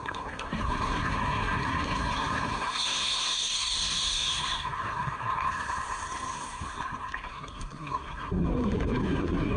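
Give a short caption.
Underwater scuba breathing on open-circuit bailout.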